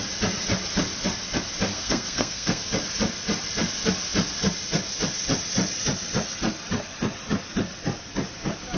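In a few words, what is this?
steam locomotive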